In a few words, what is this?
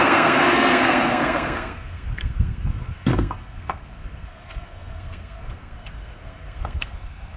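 hand tools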